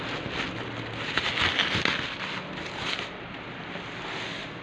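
Plastic wrapping and cardboard packaging crackling and rustling as they are handled, with a few sharper crackles.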